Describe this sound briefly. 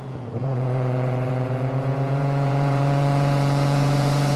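Nissan R34 GT-R's built RB32/26 straight-six, heard inside the cabin, droning at steady cruising revs.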